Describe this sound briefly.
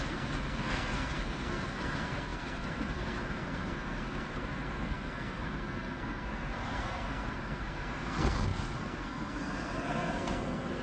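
The four-cylinder engine of a 2009 Honda CR-V pulls under hard acceleration.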